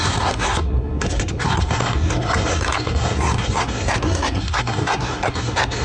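Scissors cutting across a sheet of contact paper and its paper backing: a quick, uneven run of crisp snips and scrapes, about three a second.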